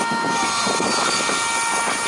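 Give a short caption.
Wood lathe running with a steady motor whine while a handheld gouge cuts a spinning wooden vase blank. The cut makes a rough scraping hiss with irregular ticks and scrapes as the tool bites and shavings fly.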